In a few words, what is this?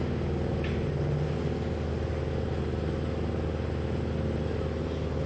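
boat engine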